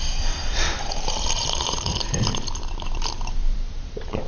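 Someone drinking juice from a glass in several gulps: liquid sloshing, with swallowing sounds.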